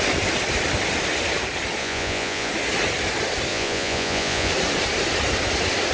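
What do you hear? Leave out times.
A waterfall about 50 m high pouring into its plunge pool: a steady rush of falling water.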